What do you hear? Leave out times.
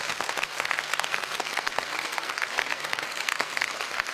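Audience applauding.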